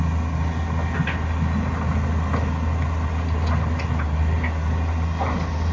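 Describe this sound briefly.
Hitachi excavator's diesel engine running steadily with a low drone at an open-pit sand quarry while it loads a dump truck. Sharp knocks come now and then.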